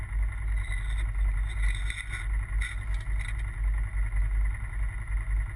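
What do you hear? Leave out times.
Polaris RZR turbo side-by-side heard on board while driving: its turbocharged twin-cylinder engine runs steadily under way.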